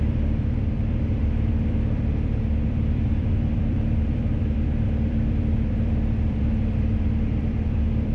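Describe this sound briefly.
Piper PA-28's piston engine and propeller running steadily in flight, heard inside the cabin as an even, unchanging drone.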